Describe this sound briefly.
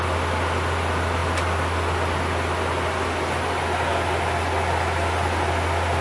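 Bombardier Q400 turboprop airliner in cruise, heard from the cockpit: the propellers and engines give a steady deep drone under a constant rush of airflow.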